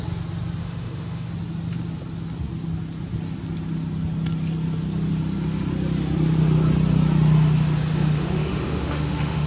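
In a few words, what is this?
vehicle engine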